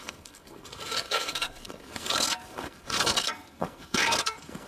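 Shovel blade digging and scraping frozen, snowy earth, backfilling a burrow: a run of scrapes and scoops, the loudest four about a second apart in the second half, each with a short metallic ring.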